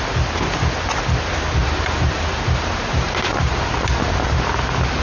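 Pine marten chewing and gnawing on food close by: faint scattered sharp clicks and crunches, with a quick cluster of clicks about three seconds in.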